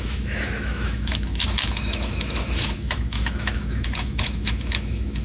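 Light, irregular clicks and taps of small metal engine parts being handled and fitted by hand, over a steady low hum.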